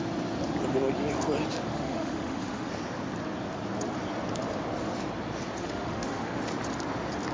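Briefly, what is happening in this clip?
Road traffic on a city street, cars passing in a steady wash of noise, with indistinct voices of people talking.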